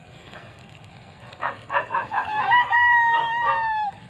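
A rooster crowing once: a few short notes from about one and a half seconds in, running into a long held final note that cuts off sharply near the end.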